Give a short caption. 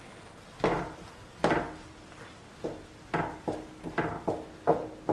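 Mushrooms and vegetables sautéing in a pan with a steady faint sizzle, while a stirring utensil scrapes and knocks against the pan.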